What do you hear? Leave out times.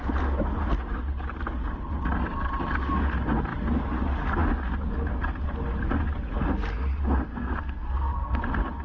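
Seawater splashing and rushing around a surfboard-mounted action camera as a surfer paddles through rough surf, over a heavy low rumble.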